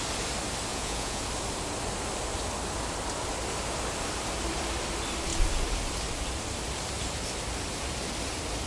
berlin wall of sound-n.e. of eiskeller. j.dickens160909
Schönwalde-Glien, Germany